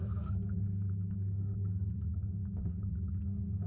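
Steady low hum of a small trolling motor pushing the kayak, with water splashing and trickling along the hull. A short hiss of spray at the very start.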